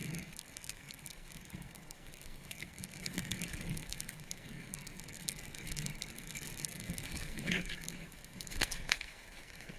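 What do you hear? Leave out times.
Snowboard sliding and turning through powder snow, a rising and falling swishing heard from a camera on the rider, with bumps and wind on the microphone.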